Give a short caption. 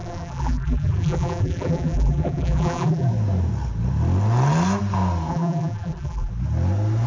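BMW E92 coupe's tuned exhaust, the stock system split into dual outlets with Akrapovic tips, as the engine is revved.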